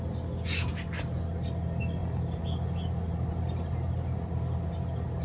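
Steady low hum of a running inverter air conditioner's outdoor unit, a sound that is a bit like a boat. About half a second in, a quick rustle in three short strokes.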